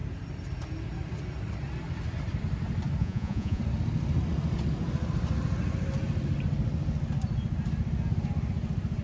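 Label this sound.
vehicle engine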